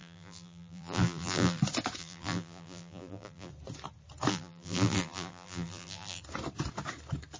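Snap-off utility knife blade slicing through packing tape and cardboard on a parcel: an irregular run of scrapes, clicks and tape tearing, with the loudest cuts about half a second in and again around four and a half seconds in.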